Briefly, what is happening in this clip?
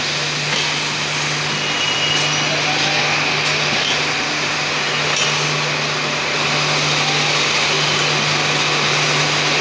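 Passenger coaches of an express train rolling past on the adjacent track.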